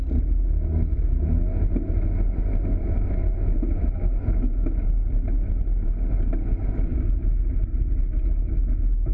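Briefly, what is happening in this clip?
Polaris RZR side-by-side's engine, heard from on board while it drives, running steadily with its pitch rising and falling with the throttle.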